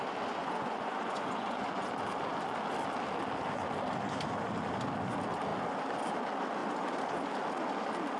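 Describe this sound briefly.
Golf cart driving along a dirt path: a steady noise of the cart running and its tyres on the ground.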